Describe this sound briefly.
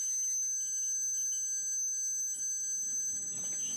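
Freight car wheels squealing against the rails as covered hopper cars roll slowly through a curve.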